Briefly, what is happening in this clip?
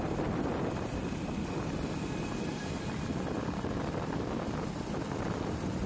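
Wind rushing over the microphone of a motorcycle riding at highway speed, mixed with road and engine noise.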